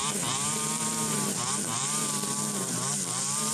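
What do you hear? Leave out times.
Stihl FS 120 brush cutter's small two-stroke engine running continuously, its pitch rising and falling again and again as the operator swings it through dense, tall cogon grass.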